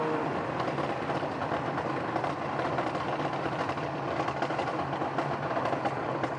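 Performance-tuned Alfa Romeo Giulia's turbocharged four-cylinder engine and exhaust, heard from inside the cabin while driving at a steady pitch. Loud exhaust drone with many short, sharp crackles over it.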